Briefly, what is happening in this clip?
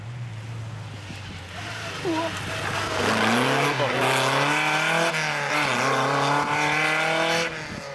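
Historic rally cars' engines revving hard as they drive through a junction on a tarmac stage, the pitch climbing and dropping with each gear change and lift. Several cars pass in turn, each cut off abruptly.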